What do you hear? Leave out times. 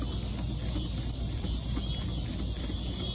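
Weeden No. 20 toy steam engine running under steam: its small vertical slide-valve engine turning the flywheel with a fast, even ticking rhythm.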